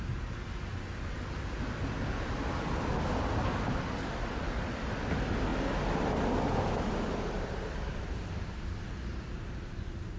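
A road vehicle passing by: a rushing noise that swells to its loudest a little past the middle, then fades away.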